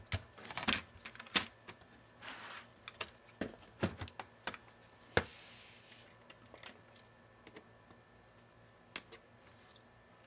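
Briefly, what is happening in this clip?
Irregular sharp plastic clicks and taps, with a few short scrapes, as a Lenovo ThinkPad E490's keyboard and palmrest assembly is handled, turned over and worked at along the keyboard edge.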